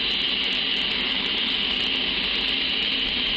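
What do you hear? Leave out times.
C-130 Hercules turboprop engines running steadily on the ground: a loud, steady high whine over a low rumble.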